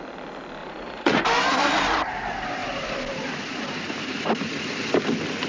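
A car crossing an old wooden bridge that creaks under its weight. A sudden loud rush comes in about one and a half seconds in and lasts about a second, followed by a steady hiss and a few sharp clicks.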